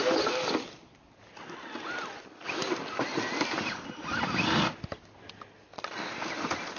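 Traxxas TRX-4 RC crawler's 4600 kV sensorless brushless motor whining in several short throttle bursts, its tyres crunching through dry leaves and snapping over sticks.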